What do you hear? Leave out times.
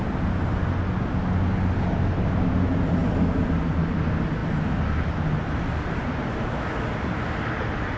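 Road traffic on the highway bridge overhead: a steady rumble of tyres and engines that swells and eases a little as vehicles pass.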